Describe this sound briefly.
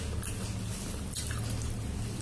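A person eating rice and curry by hand: wet chewing and mouth smacks.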